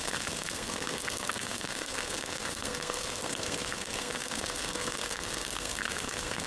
Saint-Martin-de-Nigelles, France - Rain
Near the church, rain is falling on gravels. The sad story is that the church is closed since a long time as it's collapsing inside. Fleeting, a sound of the town hall bell.
9 August 2017, 16:00